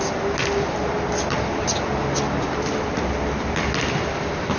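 A basketball bouncing on an outdoor asphalt court: a handful of sharp thuds, the loudest about four seconds in.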